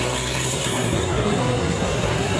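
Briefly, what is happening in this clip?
Honda Megapro single-cylinder four-stroke engine, swapped into a Yamaha Mio scooter, running as the bike rides along.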